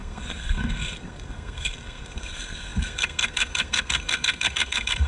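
Airsoft gun firing a rapid string of about fifteen shots, roughly seven a second, for about two seconds, starting some three seconds in.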